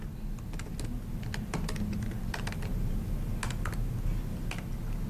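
Typing on a laptop keyboard: irregular key clicks as code is entered, over a steady low room hum.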